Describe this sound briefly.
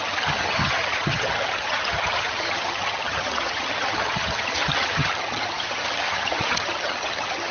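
River water flowing.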